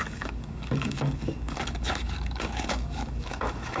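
Clear plastic packaging bag crinkling and crackling as it is pulled out of a cardboard box and handled, with irregular soft crackles and a few sharper ticks.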